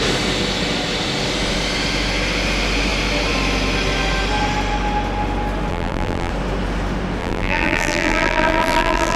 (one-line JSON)
{"title": "Pont en U, Bordeaux, France - BDX Gare 01", "date": "2022-08-10 15:45:00", "description": "train station\nCaptation : ZOOMH6", "latitude": "44.83", "longitude": "-0.56", "altitude": "15", "timezone": "Europe/Paris"}